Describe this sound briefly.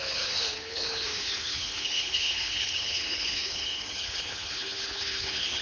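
Red-hot steel sickle blade being quenched in a water trough: a steady hiss of boiling and steam, with thin whistling tones that waver slowly up and down as the blade hardens.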